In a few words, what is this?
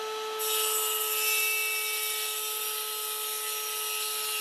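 table saw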